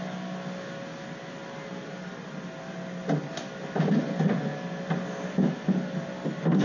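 The heavy engine cowling of a Suzuki DF250 V6 outboard being set down onto the motor and pressed into place. A series of knocks and clunks starts about three seconds in, with the loudest cluster near the end, over a steady low hum.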